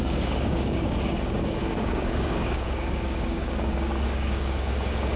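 Helicopter running close by: a steady heavy rumble of rotor and engine noise with a thin, steady high whine over it.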